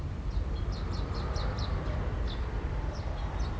In the square, in front of the temple, Birds singing, Small village
Zoom H2n MS +XY